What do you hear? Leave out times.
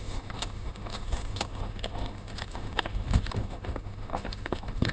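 Close-up eating sounds of chicken satay and rice: chewing and mouth noises, with many small irregular clicks and rustles from the paper wrapper and skewers, over a steady low hum.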